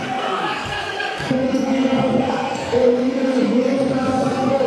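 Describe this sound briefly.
A basketball bouncing on a concrete court as it is dribbled.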